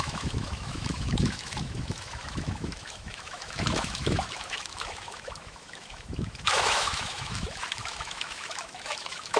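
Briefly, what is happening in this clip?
A frenzied school of mullet splashing and churning the shallow water surface as jacks chase them.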